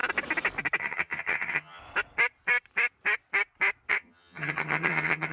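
Mallard quacking: a fast run of chattering calls, then a loud series of about eight evenly spaced quacks at roughly three to four a second, descending in cadence, as ducks are called in to the decoys.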